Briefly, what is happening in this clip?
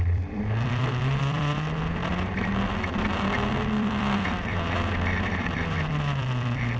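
Snowmobile engine running under changing throttle, its pitch rising and falling over and over.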